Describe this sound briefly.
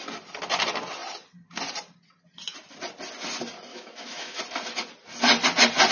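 Hands working XPS foam model-plane parts: the foam rubs and scrapes, with rapid runs of small clicks and taps.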